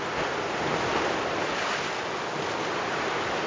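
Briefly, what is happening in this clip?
Rough sea waves from a storm surge breaking against a stone seawall and steps.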